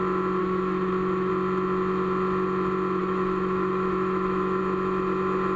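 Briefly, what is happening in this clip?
Motorcycle engine running at a steady cruising speed, an even hum that holds the same pitch throughout.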